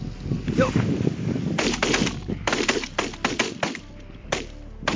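Canada geese honking, then a rapid volley of about a dozen shotgun shots, most packed together between about two and four seconds in, with two more near the end.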